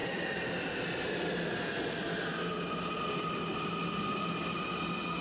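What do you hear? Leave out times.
Siemens C2 U-Bahn train braking into the station.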